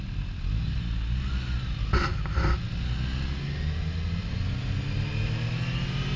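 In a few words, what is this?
motorcycle engine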